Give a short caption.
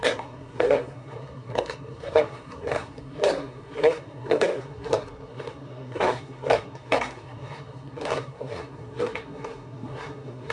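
Brittle roasted clay crunching and cracking close to the microphone.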